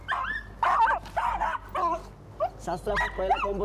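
Short dog-like barks and yelps in quick succession, mixed with voices.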